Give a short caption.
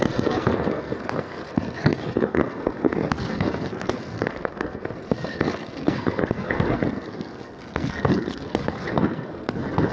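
Many New Year's fireworks going off at once: a dense, unbroken crackle of overlapping bangs and pops as aerial shells burst.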